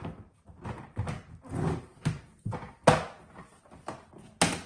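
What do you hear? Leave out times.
Hard plastic parts of a portable bucket toilet knocking and clicking as the seat-and-lid unit is set onto the base and the hinged lid is lifted: a run of irregular short thuds and clatters.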